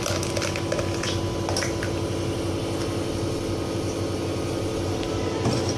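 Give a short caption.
Thick blended tomato pulp pouring from a steel pot into a steel mesh strainer.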